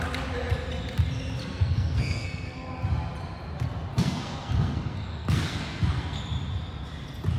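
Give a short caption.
Balls thudding on a hardwood sports-hall floor, ringing out in the hall's echo, with bits of distant voices.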